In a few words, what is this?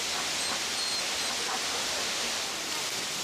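noise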